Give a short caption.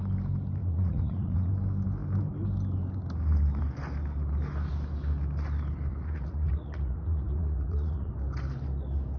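A paddlefish snagged on a heavy rod is fought and reeled in.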